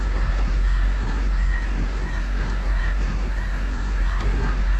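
A large flock of snow geese calling faintly in flight, over a steady low rumble.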